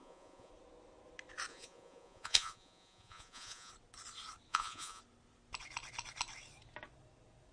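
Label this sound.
wire brush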